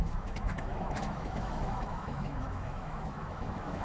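Steady low rumble of a car's engine and road noise heard from inside the cabin in slow, queued traffic, with a few light clicks about a second in.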